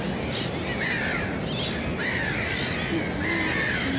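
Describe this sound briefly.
A large feeding flock of gulls calling over one another: a continuous chatter of many short cries.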